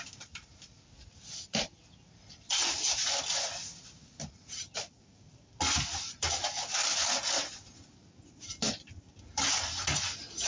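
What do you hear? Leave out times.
Hand trowel scraping and knocking against a bucket: short irregular scrapes with sharp knocks between them.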